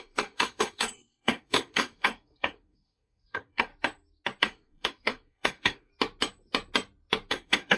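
Small hammer tapping lightly and quickly on a Lambretta gearbox end plate, about four taps a second with a short pause about two and a half seconds in, some taps leaving a faint high ring. The plate is being knocked home to seat it on the engine casing.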